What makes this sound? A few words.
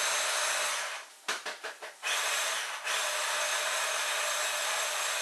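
blender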